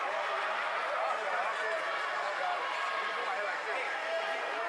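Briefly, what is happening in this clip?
Steady hubbub of many overlapping voices, with people talking and calling out at once and no single voice standing out.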